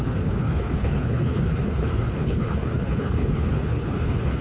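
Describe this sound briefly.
Steady, loud cabin noise of an Embraer 195-E2 in flight, heard from a seat beside the wing: the Pratt & Whitney PW1900G geared turbofan running and air rushing past the fuselage, an even low rumble with no changes in pitch.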